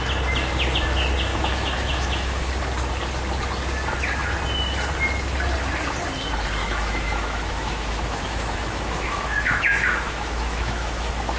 forest birds
I took this recording at Peel Forest, New Zealand with birds singing in the background next to a 'babbling brook'.